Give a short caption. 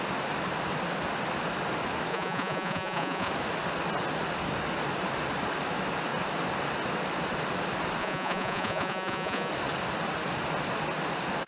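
Steady rushing outdoor noise with no distinct events.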